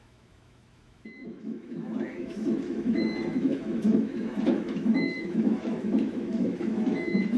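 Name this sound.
medical monitor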